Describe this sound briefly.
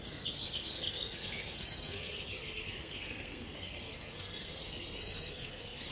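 Birds chirping over faint background noise.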